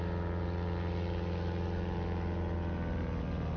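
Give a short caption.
Airboat engine and propeller running loud and steady under way.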